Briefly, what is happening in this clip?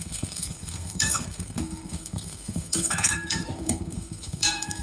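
Metal spatula scraping and clicking against a stainless steel pan as moringa leaves are stirred and roasted, in an irregular run of strokes.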